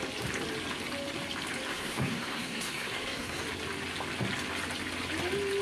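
Sardines frying in a pan of oil, a steady sizzle, with a few sharp clicks of metal tongs against the pan as the fish are turned.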